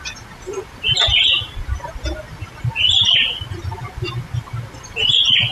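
A bird chirping three times, about two seconds apart, each call a short high chirp, over a faint low rumble with a few soft clicks.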